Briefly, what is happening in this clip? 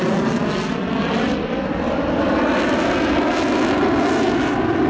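Eurofighter Typhoon's twin Eurojet EJ200 turbofan engines running loud as the fighter manoeuvres overhead.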